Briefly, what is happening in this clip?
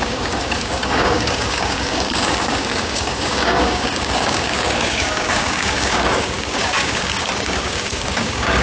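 Wet concrete mix of stone chips and cement pouring down a corrugated tin chute: a continuous gritty hiss and patter that swells in irregular surges, with a low steady rumble beneath.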